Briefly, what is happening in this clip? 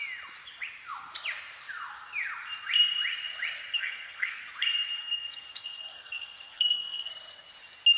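Bell Miners (bellbirds) giving their ringing, bell-like 'tink' calls, many birds overlapping into an incessant windchime-like chorus.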